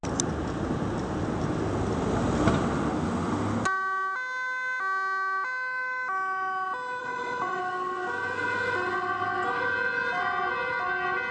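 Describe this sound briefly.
Dutch emergency-vehicle two-tone sirens alternating between a high and a low pitch as police cars pass at speed.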